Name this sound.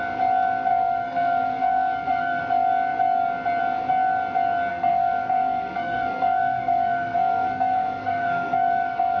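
crossing bell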